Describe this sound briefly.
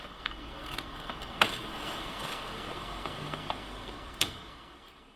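Background noise of a room fading in and out.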